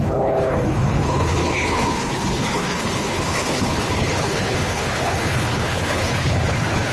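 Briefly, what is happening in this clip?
CSX freight train led by a GE ES44DC diesel locomotive passing close by.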